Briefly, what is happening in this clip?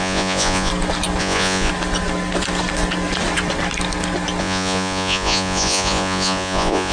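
Close-miked chewing of grilled skewered meat and seafood: a stream of small irregular wet clicks and crunches. A steady low hum runs underneath.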